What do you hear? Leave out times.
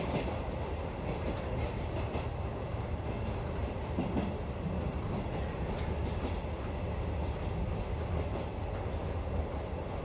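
Electric commuter train running at speed on single track, heard from inside the front cab: a steady rumble of wheels on rail with occasional faint clicks.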